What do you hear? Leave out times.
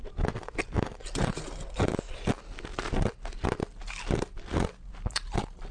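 Frozen crushed ice being bitten and chewed.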